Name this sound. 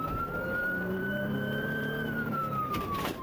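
police siren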